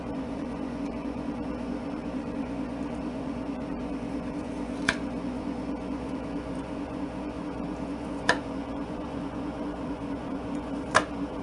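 Three sharp clicks of hand wire strippers closing on thin hookup wire, about three and a half and then two and a half seconds apart, over a steady background hum.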